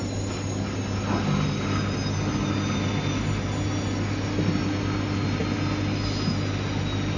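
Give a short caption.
Hoover front-loading washing machine running through its cotton 90 cycle.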